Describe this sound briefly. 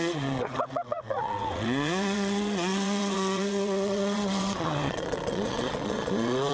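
KTM 150 SX two-stroke dirt bike engine accelerating hard.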